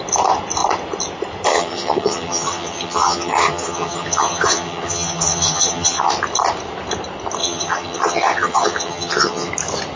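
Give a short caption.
A golden retriever puppy and a kitten crunching dry kibble from a shared bowl.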